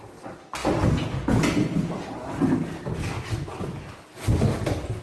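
Irregular scuffs and knocks from a search dog moving about and pawing at the wall and windowsill, starting about half a second in.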